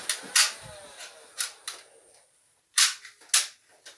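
Nerf blaster shots, sharp plastic snaps: a loud one about half a second in, a softer one a second later, then two more close together around three seconds in.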